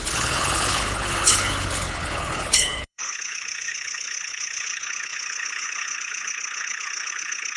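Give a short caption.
Small motors running, heard in separate stretches that cut off suddenly.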